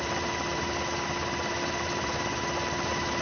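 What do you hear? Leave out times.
MH-60R Sea Hawk helicopter heard from inside the cabin in flight: a steady, even rush of turbine and rotor noise with a few steady whining tones running through it.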